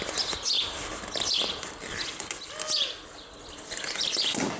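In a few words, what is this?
bird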